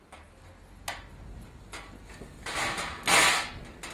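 Metal skull jig being handled and tipped down onto a metal tray: a few light clicks, then two short scraping slides of metal on metal near the end, the second the loudest.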